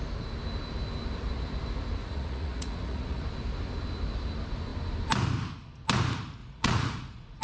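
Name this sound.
pistol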